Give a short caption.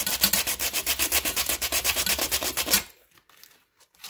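Hand file scraping over the metal of an old sword's blade and hilt in quick back-and-forth strokes.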